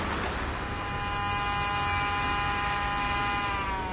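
Electric motor whine of a Segway personal transporter: a steady high whine that glides down in pitch near the end as it slows, over low street rumble.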